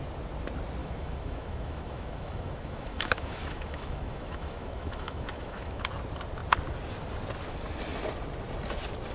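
Wood campfire crackling, with irregular sharp pops and clicks over a low steady background.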